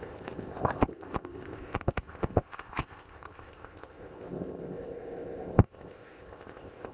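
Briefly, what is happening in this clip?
Heavy rain falling in a steady rush, with water spilling off a roof edge.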